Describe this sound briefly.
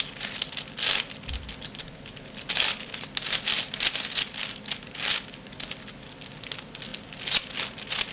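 Plastic clicking and clacking of a black V-Cube 5x5 puzzle cube as its layers are turned one after another during a solve, a dense run of turns broken by a few short pauses.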